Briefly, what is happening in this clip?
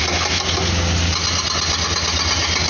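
Excavator-mounted hydraulic breakers hammering limestone in rapid, continuous blows, over the steady running of the excavators' diesel engines.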